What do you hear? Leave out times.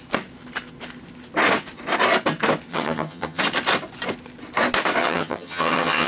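Angle grinder spinning up and sanding down the weld on a steel tube axle: a steady grinding noise with a thin high whine.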